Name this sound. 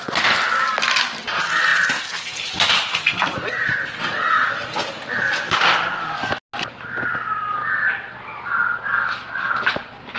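water splash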